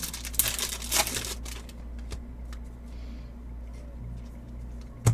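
Trading cards being handled: a rustle of cards sliding against each other with small flicks for the first second and a half, then a few light clicks, and one sharper tap near the end. A steady low hum sits underneath.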